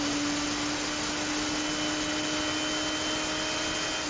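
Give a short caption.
Small electric spice grinder grinding cardamom pods.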